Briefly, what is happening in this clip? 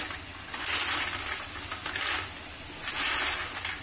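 Peanuts being rubbed between the hands in a steel plate to loosen their skins: dry rustling and rattling of the nuts against each other and the metal, in uneven bursts.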